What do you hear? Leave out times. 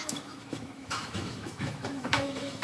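Hotel room door opening after a key-card lock releases.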